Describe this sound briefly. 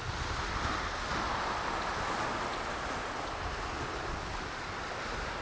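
Wind buffeting the microphone over the steady wash of ocean surf around shoreline rocks.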